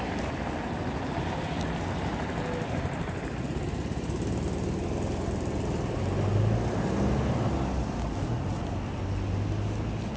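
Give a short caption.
Steady city street traffic noise.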